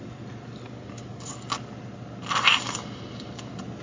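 A person biting and chewing meat off a bone-in chicken wing close to the microphone: scattered soft crunches and mouth clicks, the loudest crunch a little past halfway.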